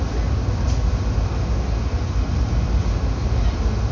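Running noise of a moving train heard from inside a carriage: a steady low rumble with wheel and track noise, and a short click about a second in.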